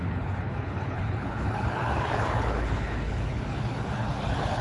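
Street traffic noise with a steady low engine rumble. A vehicle passes, swelling to its loudest about two and a half seconds in and then fading.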